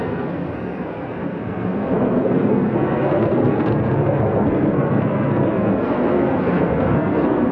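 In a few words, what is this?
jet engine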